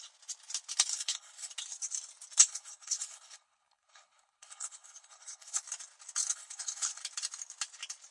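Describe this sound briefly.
Scissors snipping through thin 3D-printed plastic strings, a crisp crackle of small clicks and rustling strands.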